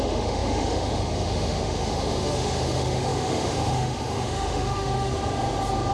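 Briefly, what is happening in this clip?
Freight train passing at close range behind a multi-unit consist of GE and EMD diesel-electric locomotives.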